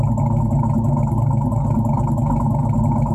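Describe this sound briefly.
Dodge Challenger R/T's 5.7-litre Hemi V8, fitted with a Comp Cams 274 camshaft, idling steadily after a cold start, heard at the tailpipes.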